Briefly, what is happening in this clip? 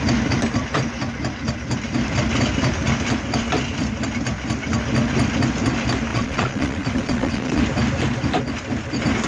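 Heavy crushing-plant machinery at a jaw crusher running steadily with a low engine-like drone, with a few sharp knocks now and then.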